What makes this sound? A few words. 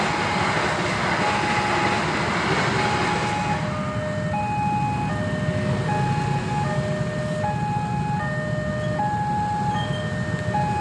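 railroad crossing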